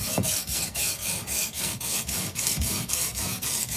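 A wet, coarse diamond sharpening stone on an Edge Pro Apex guide rod, scraped rapidly back and forth across a chef's knife blade, about four to five strokes a second. This is thinning, grinding steel off the blade behind the edge.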